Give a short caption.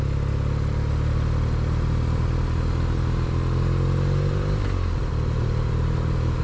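BMW R nineT Pure's boxer twin pulling under way.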